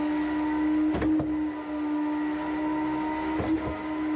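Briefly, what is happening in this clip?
Putzmeister concrete pump running empty for a test.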